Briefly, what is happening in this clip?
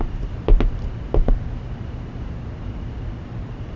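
Footsteps on a hard floor.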